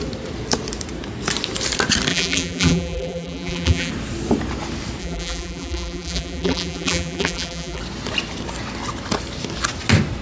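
Baseball trading cards being handled and flipped through by hand: faint, scattered flicks and slides of card stock, with a sharper snap about two and a half seconds in.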